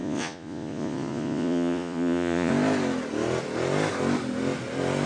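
Yamaha Ténéré 700's parallel-twin engine revving under load on a steep uphill climb, its pitch rising and falling as the throttle is worked.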